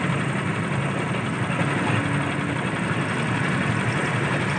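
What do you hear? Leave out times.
Small engine powering a sugarcane juice crusher, running steadily at an even speed.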